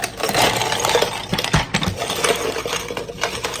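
Ice cubes poured from a plastic container into a plastic tumbler of drink, clattering and clinking in a steady run.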